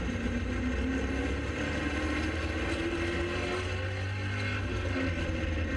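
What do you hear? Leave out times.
Pro late model race car V8 engine running at racing speed.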